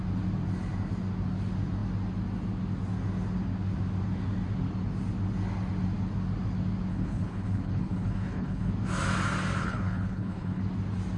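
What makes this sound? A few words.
breathing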